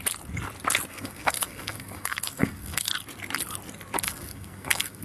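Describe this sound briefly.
Close-miked eating of soft egg omelette in spicy gravy.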